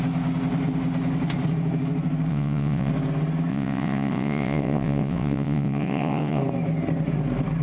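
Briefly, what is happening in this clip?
1995 Chevrolet Caprice Police Interceptor V8 running at idle through its exhaust.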